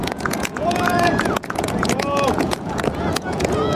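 Shouting voices at a girls' soccer match: several drawn-out, rising-then-falling calls, with many short sharp clicks and knocks throughout.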